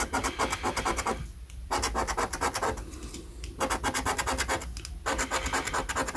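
A coin scraping the scratch-off coating from a paper lottery scratch card in quick back-and-forth strokes, in several bursts with short pauses between them.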